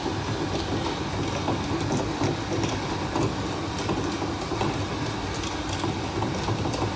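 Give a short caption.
A steady low mechanical drone throughout.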